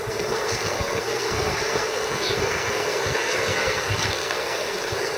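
Lake water lapping and gurgling close to the microphone at the waterline, over a steady background hiss, with a faint short high chirp about two and a half seconds in.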